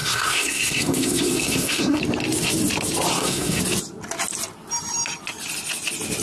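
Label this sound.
wire brush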